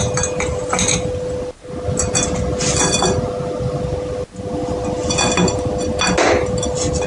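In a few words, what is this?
spatula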